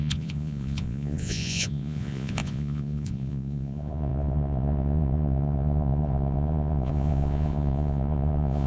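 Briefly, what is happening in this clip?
Spinning reel being wound in to bring up a hooked fish.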